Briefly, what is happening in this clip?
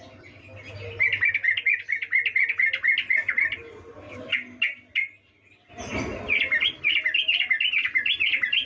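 Female yellow-vented bulbul's rapid chattering call.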